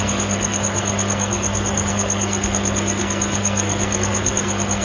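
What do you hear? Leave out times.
An insect trilling steadily, a high-pitched and rapidly pulsed trill, over a steady low hum.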